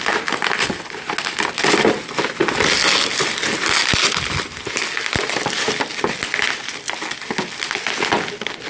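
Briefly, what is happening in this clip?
Bubble wrap around a small cardboard box crinkling and crackling as hands pull and tear it open, in uneven spells of rustling with sharp crackles.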